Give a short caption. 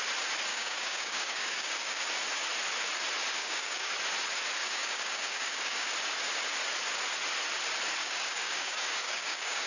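Staged-combustion liquid rocket engine firing at steady state on a test stand: its exhaust makes a steady, hissing rush of noise, heaviest in the high range.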